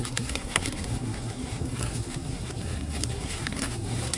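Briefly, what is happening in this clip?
Gua sha scraping over skin on the back and neck: a steady run of small, irregular crackling clicks over a steady low hum.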